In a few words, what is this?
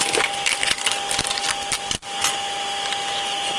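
disassembly clicks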